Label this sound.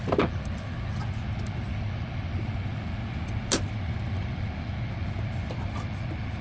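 snap ring pliers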